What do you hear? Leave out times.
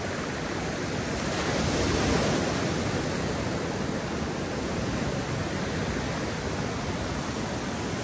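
Mediterranean surf on a beach.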